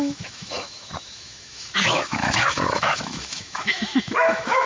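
A dog making play noises with a rope toy in its mouth: a falling whine fading out at the start, then a run of rough, breathy noises and short pitched sounds from about two seconds in.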